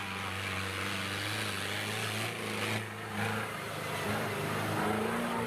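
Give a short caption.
Trial 4x4 prototype's engine held at high revs while it claws up a steep muddy slope, tyres spinning in the mud. The engine note stays steady, dipping briefly a few times as the throttle comes off and back on.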